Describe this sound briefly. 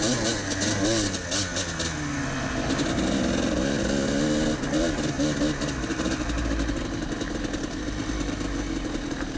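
Kawasaki KDX two-stroke dirt bike engine being ridden. Its pitch rises and falls again and again with the throttle.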